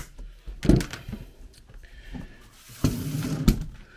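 Side cutters snipping the nylon 6.6 band of a hose clamp with a sharp click, then a thump about a second in. Near the end comes a stretch of rustling handling noise, closing on another click.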